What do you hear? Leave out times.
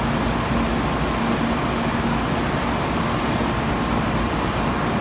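JR DE10 diesel-hydraulic locomotive's engine running as it moves slowly along the yard tracks: a steady low rumble with a faint hum.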